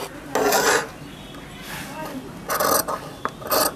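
Large tailor's shears cutting through shirt cloth on a table: a longer cut about half a second in, then two short cuts near the end.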